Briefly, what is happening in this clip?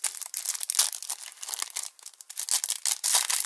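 Foil wrapper of a Topps Match Attax trading-card booster pack being torn open and crinkled by hand.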